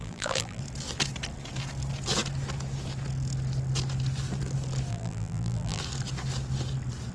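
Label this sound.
motor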